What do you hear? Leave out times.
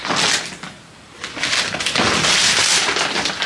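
Plastic shopping bag rustling and crinkling as it is handled and lifted.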